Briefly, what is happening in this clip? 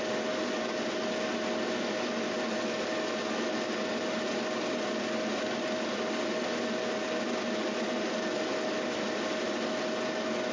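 Steady mechanical whirr of a running home-movie film projector.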